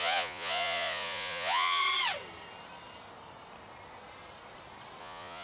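Electric motors and propellers of a ViFly R220 V2 FPV racing quadcopter whining in flight, the pitch rising and falling with the throttle. About two seconds in comes a short, loud burst of throttle, after which the whine fades to faint and grows again near the end.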